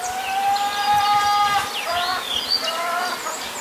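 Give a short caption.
Birds chirping and calling in short, varied phrases over faint outdoor ambience, with a few sharp taps now and then.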